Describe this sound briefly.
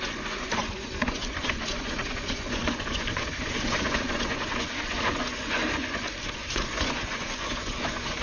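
Mountain bike riding down a dirt trail: tyres running over dirt and rocks, with the chain and frame rattling and knocking irregularly over the bumps.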